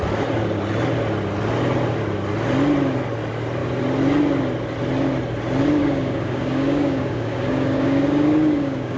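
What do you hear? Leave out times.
Hino J08C six-cylinder truck diesel running at idle on its test start after a replacement air compressor and the injection pump were fitted, checked for sound and timing.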